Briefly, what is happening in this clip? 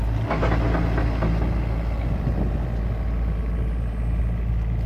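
Takeuchi TB325R mini excavator's diesel engine running steadily while it digs, with the hydraulics working the arm and bucket.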